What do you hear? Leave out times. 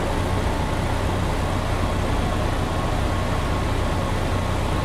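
Inside the cabin of a MAN NG 313 articulated city bus on the move: steady diesel engine hum and road noise.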